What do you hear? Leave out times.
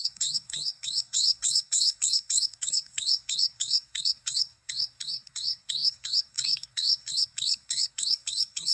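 Young emprit finches chirping.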